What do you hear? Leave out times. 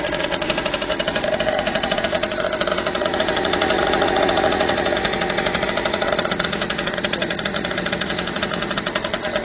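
Small air-cooled Minarelli two-stroke engine of a Macal Junior minibike running close by.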